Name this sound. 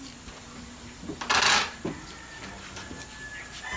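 rooster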